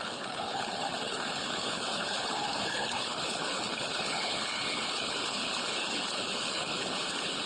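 A large audience in a big convention hall applauding steadily, with some laughter mixed in.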